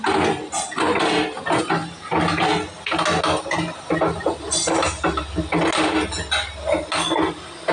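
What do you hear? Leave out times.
Gathiya dough pressed and rubbed by hand across a perforated metal gathiya sieve resting on an iron kadai. It makes rapid, irregular scraping strokes and clinks of metal against metal.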